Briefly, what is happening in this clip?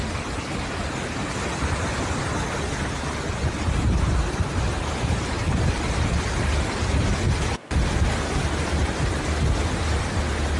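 Steady rushing noise of flowing floodwater and wind, with low gusty rumbles underneath.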